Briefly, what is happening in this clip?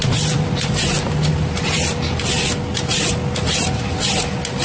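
Toothed julienne peeler scraping down a cucumber, shredding it into thin strips.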